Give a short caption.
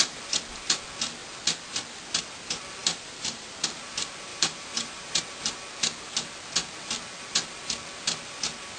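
Meccano balance-wheel clock ticking steadily as its spring-loaded balance wheel swings and the escapement lets the clockwork-driven train advance.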